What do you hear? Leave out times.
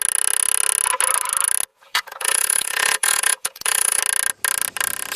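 Rough metal-on-metal working noise from a hand tool on the draw knife's tang at the vise, broken by several brief gaps.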